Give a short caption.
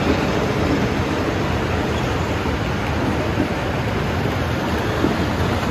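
Steady, even rumble and hiss of O-scale toy trains running on the layout's metal track.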